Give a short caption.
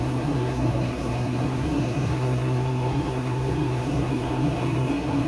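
Old log skidder's engine running at a steady, constant pitch, heard from inside the operator's cab.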